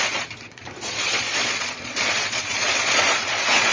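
Aluminium foil crinkling and rustling as hands fold and press it shut around a fish to seal a papillote parcel. There is a short lull about half a second in, then steady crackling.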